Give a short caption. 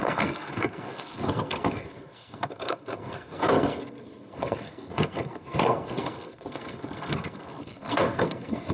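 Irregular clunks, knocks and scrapes of an ARB twin air compressor on its mounting bracket as it is worked down into a pickup's engine bay and seated on the frame rail.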